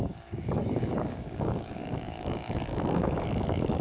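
Twin-cylinder four-stroke nitro engine of a large radio-control Piper Cub model plane running in flight, getting louder a little under half a second in as it passes, with wind rumbling on the microphone.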